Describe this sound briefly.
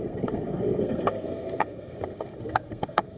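A scuba diver breathing through a regulator, heard underwater.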